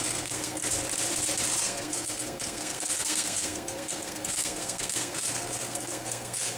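Knife slicing open a raw bacon-wrapped pork loin on aluminium foil: an irregular run of short, soft crinkles and scrapes, a few a second, over a faint steady hum.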